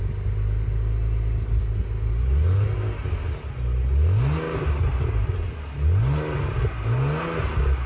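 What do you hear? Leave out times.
2016 BMW Z4 sDrive35i's 3.0-litre twin-turbo inline-six, heard at the twin tailpipes, idling and revved in a string of short blips, each rising and falling back. There are two bursts of revs with steady idle between them and after them.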